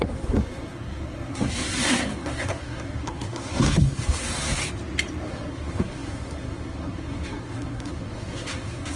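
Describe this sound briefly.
A wooden craft stick stirring epoxy in a small plastic cup: faint scraping and a few light clicks over a steady low hum.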